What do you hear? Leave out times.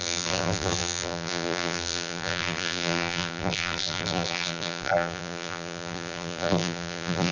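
Silicone spatula and wooden spoon stirring and scraping diced tomatoes around a nonstick wok.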